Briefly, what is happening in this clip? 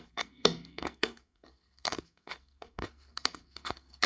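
Hands handling a Samsung Galaxy S22 Ultra cardboard box and tearing at its seal: a long run of irregular scrapes, taps and rustles with short pauses between.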